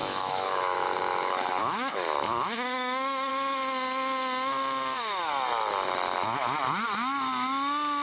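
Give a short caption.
Two-stroke chainsaw cutting into a large tree trunk, its engine pitch rising and falling.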